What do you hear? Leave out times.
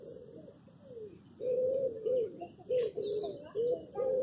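A pigeon cooing in a run of short, low notes, some held flat and some sliding down.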